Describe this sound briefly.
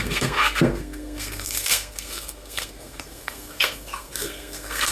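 Paper sachet of powdered cream mix being handled and shaken out over a stainless steel pot: crinkling and rustling with scattered taps and knocks.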